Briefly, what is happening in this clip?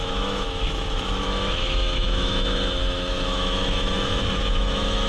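Small 50cc motorcycle engines running at road speed, their pitch climbing steadily and stepping down at gear changes, over wind noise on the microphone.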